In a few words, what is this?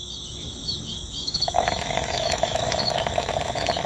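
toy cement mixer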